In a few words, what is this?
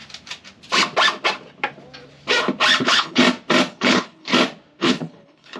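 knocking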